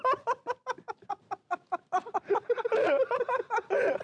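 Two men laughing helplessly: a fast run of short, breathy bursts of laughter, several a second, the two voices overlapping.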